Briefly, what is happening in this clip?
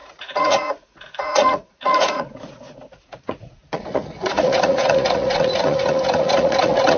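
Brother electric sewing machine stitching, first in a few short bursts.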